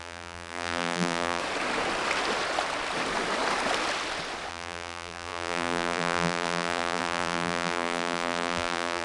Soundscapes > Nature
250814 210715 PH Masasa beach at night
Masasa Beach at night. I made this recording at night, on a beautiful sand beach called Masasa beach, located in the south of Tingloy island, in Batangas province, Philippines. One can hear waves and wavelets lapping the sand, and a cricket in the background. Recorded in August 2025 with a Zoom H5studio (built-in XY microphones). Fade in/out applied in Audacity.
ambience, atmosphere, beach, calm, coast, cricket, evening, field-recording, island, night, ocean, Philippines, relaxing, sand, sea, seaside, shore, soundscape, tingloy, water, wavelets, waves